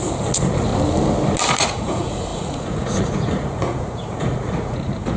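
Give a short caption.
Handling sounds: small clicks and clinks as a velvet drawstring bag is worked open.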